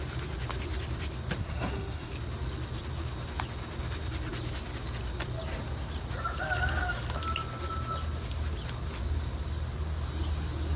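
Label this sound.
chicken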